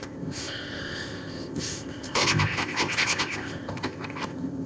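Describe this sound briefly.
A coin scratching the coating off a paper scratch-off lottery ticket, in runs of quick back-and-forth strokes with short pauses between them.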